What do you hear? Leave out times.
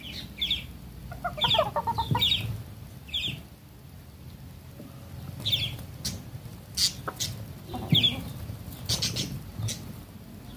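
Several roosters clucking in short runs of calls, with frequent brief high chirps and sharp clicks scattered in between.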